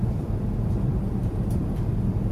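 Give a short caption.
Steady cabin noise of an Airbus A380 in the climb: an even low rumble of engines and rushing air that holds constant throughout, with a few faint ticks.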